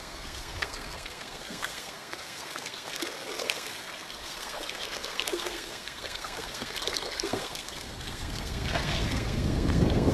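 Small water sounds: light lapping and splashing at the rocky shoreline. Wind on the microphone rises to a low rumble over the last couple of seconds.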